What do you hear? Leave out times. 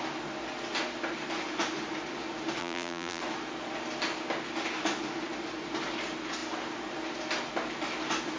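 HP LaserJet Pro M402d laser printer running a double-sided print job: a steady motor hum with irregular clicks and clacks from the paper handling.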